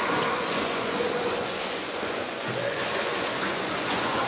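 Children swimming with their heads out of the water, their kicks and arm strokes making a steady churning splash.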